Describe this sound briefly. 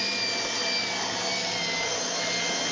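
Vacuum cleaner motor running steadily with a high whine whose pitch drifts up and down as the suction load changes.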